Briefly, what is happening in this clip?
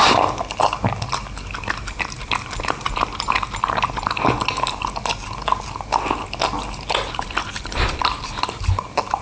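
A small dog lapping and licking thick kibble-and-oatmeal mush from a glass mug: quiet, irregular wet smacks and clicks.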